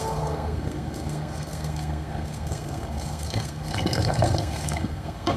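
Soapy pink liquid being poured slowly into a plastic water bottle, a faint pouring and dripping sound, with a few sharp clicks near the end.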